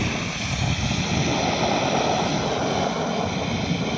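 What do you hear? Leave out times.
Gas burner of a Jobsworth X3 canister cooking system running with a steady rushing roar while it heats about a litre of water in its pot, not yet boiling.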